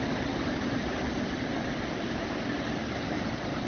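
Ocean surf breaking on a beach, with wind buffeting the microphone: a steady, low rushing noise.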